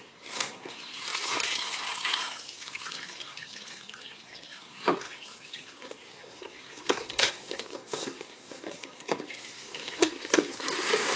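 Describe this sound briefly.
Water pouring and splashing into a plastic spin-mop bucket, with scattered knocks of the bucket and mop handle.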